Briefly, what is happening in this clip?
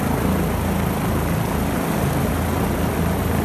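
Helicopter running, heard from inside the cabin: a steady low drone of engine and rotor.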